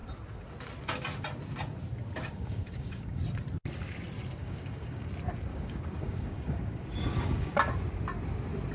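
Scattered sharp clicks and knocks of hands-on repair work, a quick cluster a second or two in and one loud knock near the end, over a low steady background noise.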